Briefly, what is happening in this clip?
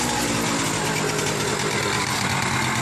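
1993 Yamaha Razz moped's small two-stroke single-cylinder engine idling steadily, shortly after its first cold start following winter storage.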